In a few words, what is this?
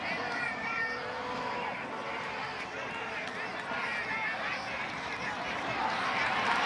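stadium crowd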